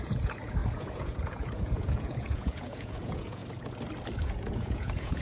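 Ground chum being poured from a foil bag into a clear plastic chum-bomb container, the bits trickling onto the plastic with faint scattered ticks. Underneath is a low, uneven rumble.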